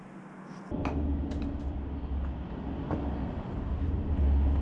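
Bobcat skid-steer loader's engine idling as a steady low hum, starting about a second in, with a few sharp clicks of stone on stone.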